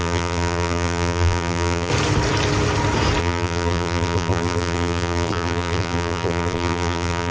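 Tomato and onion sauce simmering and bubbling in a pot, stirred with a wooden spoon, with a few light knocks of the spoon against the pot.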